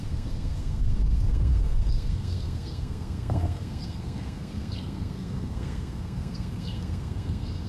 Casterton Ave. Highland Square, Akron, OH, USA - Casterton Ave
Recording on Casterton Ave in Highland Square, Akron OH using Zoom Q3HD Handy Video recorder on a Flip mini tripod set on the ground in front of a residential home.